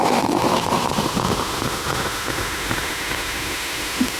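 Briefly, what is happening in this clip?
Steady hiss of background noise, slowly fading out.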